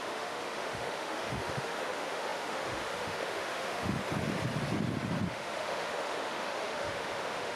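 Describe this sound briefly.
Little Firehole River rushing steadily alongside the trail.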